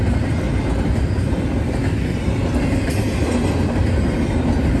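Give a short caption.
BNSF double-stack intermodal freight train rolling past at a grade crossing: steady running noise of the container well cars, with wheels clicking over rail joints and a few sharp clanks scattered through.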